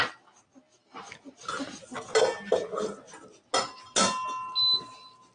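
Kitchen pans, bowls and utensils clinking and clattering on a counter, with a pan or bowl ringing on after a sharp knock about four seconds in. A short high beep follows from the induction cooktop's touch control being pressed.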